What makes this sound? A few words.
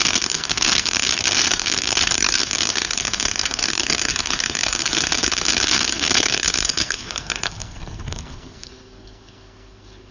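firework fountain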